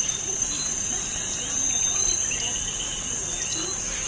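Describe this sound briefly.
Chirping insects: a steady high-pitched trill with short chirps repeating over it throughout.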